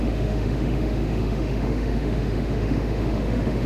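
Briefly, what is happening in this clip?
Steady drone of shipboard machinery, heaviest in the low range, with a faint constant whine running through it.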